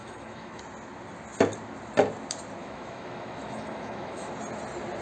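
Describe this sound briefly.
A few sharp knocks and clinks, four in all, from a drilled steel plate and its metal chips being handled and set against a metal drill press table.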